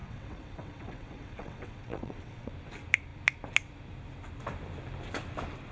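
A steady low rumble with scattered faint clicks, and three sharp clicks in quick succession a little past the middle.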